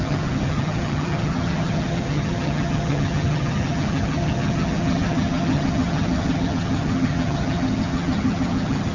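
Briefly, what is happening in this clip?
1979 Ford Bronco's V8 engine idling steadily.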